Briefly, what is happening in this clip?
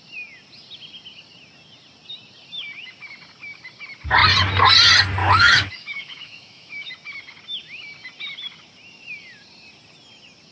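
Warthog giving harsh, noisy calls.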